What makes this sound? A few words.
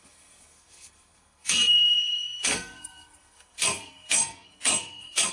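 hammer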